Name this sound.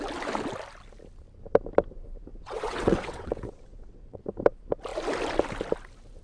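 water sloshing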